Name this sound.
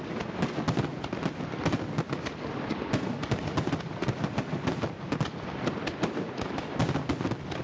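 fireworks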